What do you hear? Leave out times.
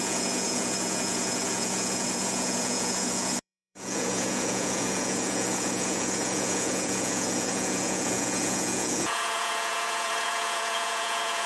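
Metal lathe running as a cutting tool turns a brass ramrod pipe.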